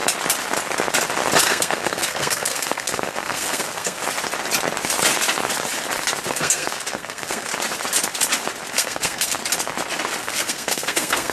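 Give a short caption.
Heavy rain pattering on the tent fabric, a dense, steady crackle of drops.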